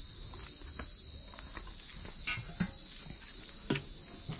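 Steady high-pitched drone of insects singing, with a few scattered light knocks and clicks.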